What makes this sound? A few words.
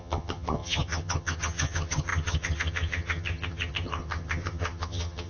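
mouth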